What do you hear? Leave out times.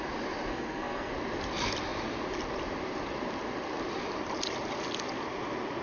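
Steady rushing of river water, with a few brief sharp sounds standing out over it.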